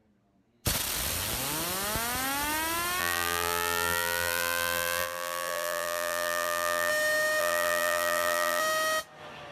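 Compressed air from an air-compressor blow gun spinning up a copper Damned Designs Turbulence XL fidget spinner. About a second in, a loud hiss of air starts, with a whine that rises quickly in pitch and then levels off as the spinner reaches top speed. Near the end the air cuts off suddenly, leaving the spinner's fainter whine slowly dropping in pitch as it coasts.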